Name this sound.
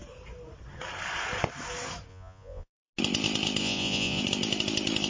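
chainsaw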